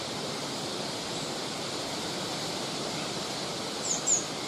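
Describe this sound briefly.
Steady wind hiss through autumn trees.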